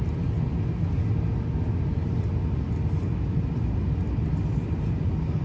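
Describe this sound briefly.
Steady cabin rumble inside an Airbus A350-1000 in descent: airflow over the fuselage and the Rolls-Royce Trent XWB engines, with a faint steady hum over it.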